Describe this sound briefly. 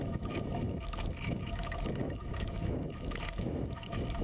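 Knobby 36-inch Coker unicycle tire rolling down a dry dirt trail: a loud, continuous gritty crunching and rattle, with wind buffeting the microphone.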